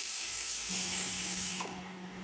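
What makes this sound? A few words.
insect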